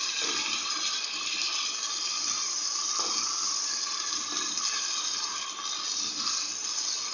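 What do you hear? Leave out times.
Minced beef and mixed vegetables sizzling steadily in a frying pan while a wooden spoon stirs them.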